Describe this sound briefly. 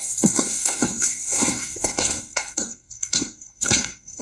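Digging by hand in dry soil at a metal-detecting hole.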